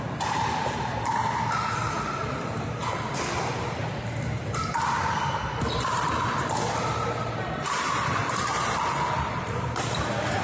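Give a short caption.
Pickleball paddles hitting a hard plastic ball, with the ball bouncing on the floor.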